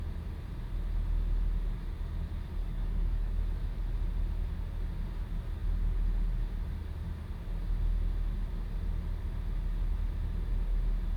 Gatwick Airport (LGW), West Sussex, UK - train drone
London Gatwick aiport, train station. engine ideling, heavy drone in train
(Sony PCM D50, OKM2 binaural)